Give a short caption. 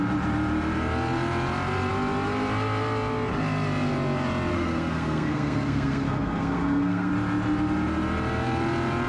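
Vintage modified race car's engine heard from inside the cockpit at racing speed.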